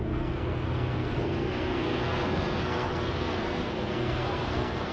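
Small fishing boat's engine running steadily, a low even hum under the noise of wind and water.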